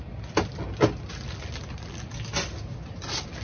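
Clear plastic parts bag crinkling as it is handled, with a handful of short, sharp crackles.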